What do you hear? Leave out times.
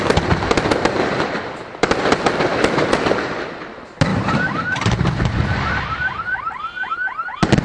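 Aerial fireworks shells bursting one after another, with crackling between the loud bangs.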